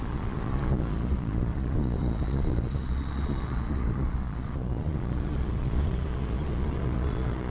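Wind and road noise from riding a motor scooter, a steady rushing noise heaviest in the low end, with passing traffic. The sound changes abruptly about half a second in and again about four and a half seconds in, where clips are cut together.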